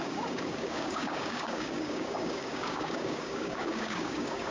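Shallow rocky stream running, with several splashes from feet wading through the water.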